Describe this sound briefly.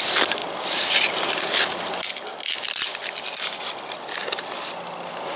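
Small folding saw blade of a multi-tool, with offset teeth, being pushed and pulled through a split log in quick back-and-forth strokes. The saw is not very sharp.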